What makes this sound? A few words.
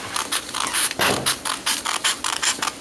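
scissors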